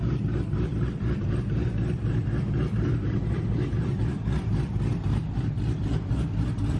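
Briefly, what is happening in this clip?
Loud performance-car engines idling and revving as cars roll slowly past.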